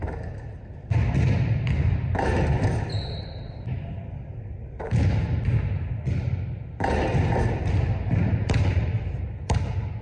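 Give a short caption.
Basketball shots and bounces: the ball repeatedly thuds on a hardwood gym floor and strikes the rim and backboard. Each impact rings out in the echo of a large hall.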